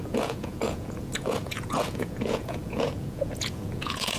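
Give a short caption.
Close-up eating sounds: crunchy bites and chewing of crispy fried pork belly (lechon kawali) and fried chicken wings, with steady small crackles and mouth clicks.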